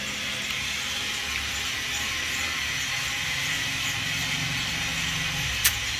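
Indoor bicycle trainers running with a steady whir as two riders pedal road bikes on them, the low hum drifting slightly in pitch with pedalling speed. A single sharp click about five and a half seconds in.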